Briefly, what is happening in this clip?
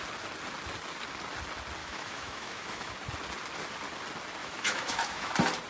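Steady rain falling, an even hiss of drops on surfaces.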